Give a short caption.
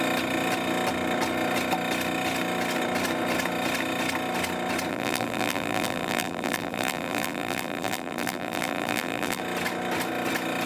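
A metal lathe turning a 16-inch block of wood while a boring bar cuts its inner diameter. The machine's steady whine runs under the scraping of the cut.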